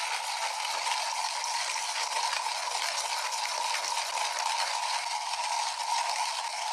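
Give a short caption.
Coffee beans being ground in a Comandante C40 hand grinder.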